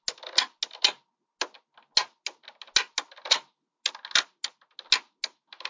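Small metal magnetic balls clicking as they are pressed and snapped onto a slab of other magnetic balls: sharp, irregular clicks a few times a second, some with a brief rattle as loose balls settle.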